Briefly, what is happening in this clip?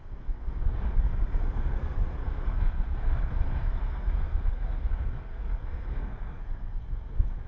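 Gusty wind buffeting an outdoor camera microphone.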